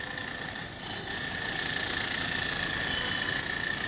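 Steady outdoor background noise with a constant high-pitched whine and a few faint, short high chirps.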